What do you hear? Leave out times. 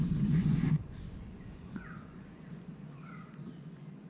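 Walking on a forest trail: a steady low rumble with a few footfalls and rustles. After an abrupt cut it is quieter, with several short bird chirps and occasional footsteps.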